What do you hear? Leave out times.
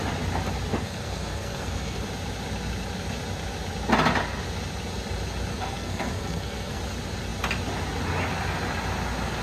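LeBlond 34 x 120 engine lathe running steadily.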